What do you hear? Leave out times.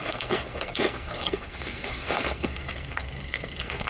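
Chewing crunchy Lotte shrimp-and-squid cracker sticks.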